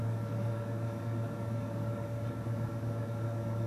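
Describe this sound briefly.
Steady low mains hum with fainter higher tones above it, from a toroidal power transformer running a bench power supply under about a 2 amp load.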